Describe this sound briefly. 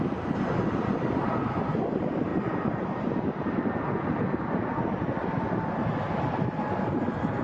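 Jet airliner passing.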